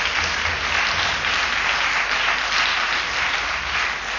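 Congregation applauding: steady, fairly quiet clapping from many hands.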